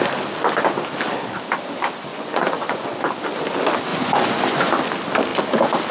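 Hot water poured from a glass kettle through trays of potting soil, faintly trickling and dripping with scattered small irregular ticks. The near-boiling water is soaking the soil to kill fungus gnats and their eggs.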